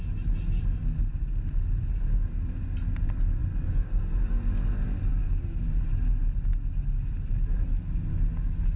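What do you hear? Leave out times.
A car driving, with heavy low engine and road rumble. The engine note rises and falls repeatedly as the speed changes, and there are scattered sharp ticks and clicks.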